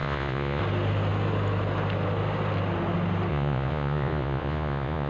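John Deere excavator's diesel engine running steadily nearby, an even low hum that does not change.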